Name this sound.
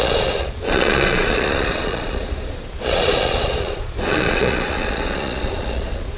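breathing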